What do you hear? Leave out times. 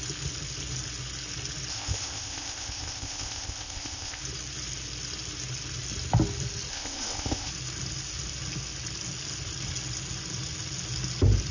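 Kitchen tap running steadily into a stainless-steel sink while cooked shell pasta is rinsed in a pot under the stream. A few sharp knocks cut through it.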